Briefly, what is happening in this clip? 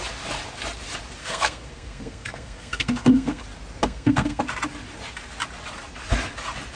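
Irregular footsteps, scuffs and light knocks of a person moving through a narrow earthen tunnel.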